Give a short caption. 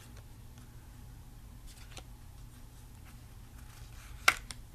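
A stack of paper trading cards being handled in the hands: sharp, irregular clicks and snaps of the cards.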